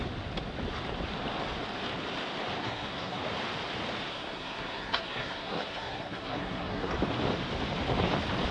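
Wind buffeting the microphone over the rush of sea water along a sailing yacht's hull as it sails through choppy waves, growing louder and more splashy in the last couple of seconds.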